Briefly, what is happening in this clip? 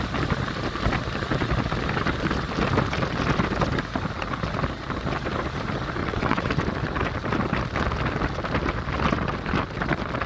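Steady rushing wind and road noise from a moving car, heard from inside the car.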